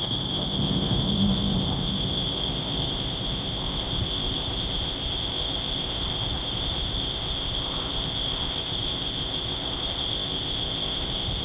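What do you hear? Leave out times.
Crickets chirring in a steady, unbroken high-pitched chorus.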